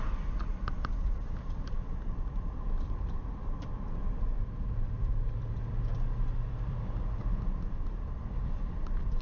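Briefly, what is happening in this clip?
Car engine and road rumble while driving: a steady low rumble.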